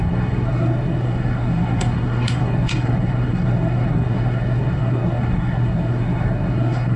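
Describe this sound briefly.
Steady low electrical or mechanical hum.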